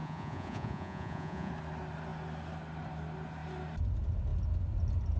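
Bobcat T190 compact track loader's diesel engine running steadily with an even hum. About three and a half seconds in it cuts to the deeper, louder rumble of a vehicle driving, heard from inside the cab.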